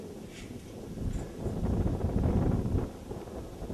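Wind gusting across the microphone: a low, blustery noise that builds about a second in and eases near the end.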